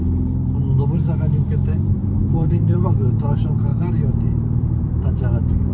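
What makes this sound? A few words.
car engine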